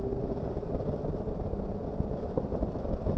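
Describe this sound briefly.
Kia Sportage QL race car's engine heard from inside the cabin, accelerating hard down a straight. Its pitch climbs and it gets steadily louder under rising road and wind noise.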